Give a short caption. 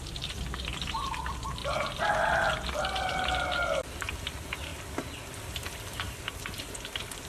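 Battered enoki mushrooms deep-frying in a wok of hot oil: a steady crackling sizzle with scattered sharp pops.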